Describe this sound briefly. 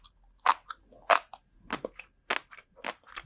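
Close-up chewing of salted herring roe and black flying fish roe.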